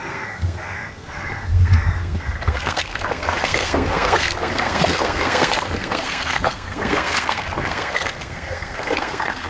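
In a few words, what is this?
water splash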